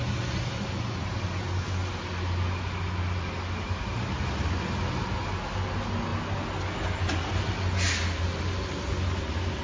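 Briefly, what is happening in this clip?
A steady low rumble of engine and road noise heard from inside a moving vehicle.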